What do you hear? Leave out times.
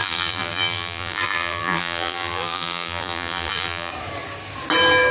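Perforated steel spoon clinking and scraping against a stainless steel bowl of sugar syrup as jalebis are lifted out: a few light taps.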